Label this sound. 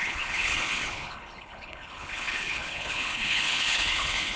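bird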